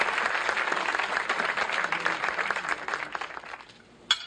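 Audience applause, many hands clapping, fading out about three and a half seconds in. Near the end comes a single short clink.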